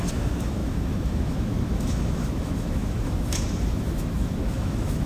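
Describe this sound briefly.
Steady low room rumble, with a few faint soft taps of lacrosse balls dropping into stick pockets as they are caught one-handed.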